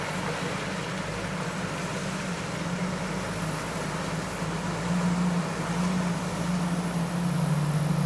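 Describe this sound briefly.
Jeep Wrangler engines running at slow off-road crawling speed.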